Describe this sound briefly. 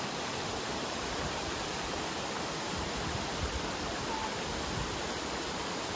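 Steady rush of fast-flowing water, with a few brief low thumps.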